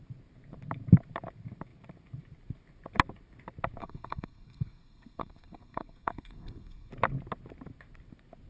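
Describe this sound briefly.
Underwater sound picked up by a diver's camera: scattered sharp clicks and knocks, a few of them louder, over a low murmur.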